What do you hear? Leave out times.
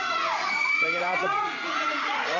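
Live crowd, many of them children, shouting and cheering, with many high voices yelling over one another.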